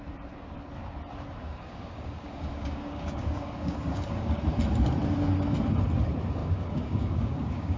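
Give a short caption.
Bombardier Flexity low-floor electric tram passing close by on street track.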